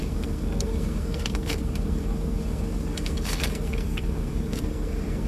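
A person chewing a homemade chocolate chip cookie, with scattered small crunches and mouth clicks over a steady low hum.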